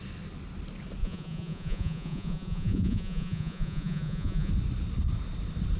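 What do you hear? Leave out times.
Low, uneven rumble of wind buffeting the microphone on an open boat deck, rising and falling in gusts.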